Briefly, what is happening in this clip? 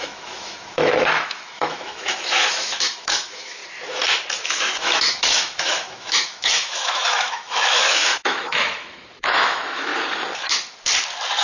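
A fingerboard (miniature finger skateboard) ridden and flipped on a wooden tabletop. Its deck and wheels make irregular clacks and taps against the wood, with short rolling scrapes of the wheels in between.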